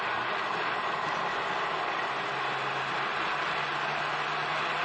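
Countertop blender running steadily on thick cooked squash puree thinned with chicken broth. Its motor hum steps up slightly in pitch about halfway through.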